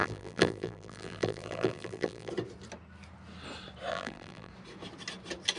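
A screwdriver and hand scraping and tapping around the sheet-metal burner access cover of a Dometic RV refrigerator: irregular small clicks and rubbing.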